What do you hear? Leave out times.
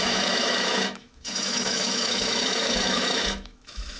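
Bowl gouge hollowing the inside of a spinning wooden bowl on an electric lathe.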